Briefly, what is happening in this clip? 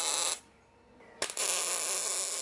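Electric arc welding.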